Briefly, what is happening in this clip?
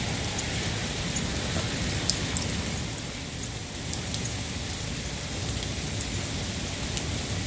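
Steady rain falling, an even hiss with many single drops ticking through it.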